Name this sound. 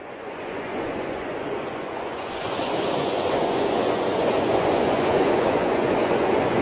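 ocean waves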